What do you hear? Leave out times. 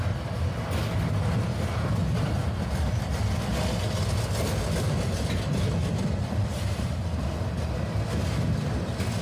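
Trash train of flatcars loaded with waste containers rolling past: a steady rumble of steel wheels on rail with irregular clicks and knocks as the wheels cross rail joints.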